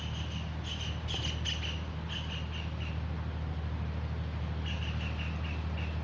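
Bird chirping in short runs of quick high notes, several times, over a steady low room hum.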